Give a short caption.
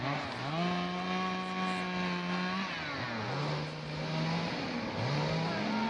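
Chainsaw cutting felled trees, its engine revving up and dropping back over and over, with stretches held at a steady high pitch.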